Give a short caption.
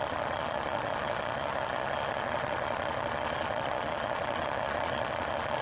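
Freshly rebuilt Cummins N14 inline-six diesel in a 1995 Peterbilt idling steadily, heard close to the open engine bay.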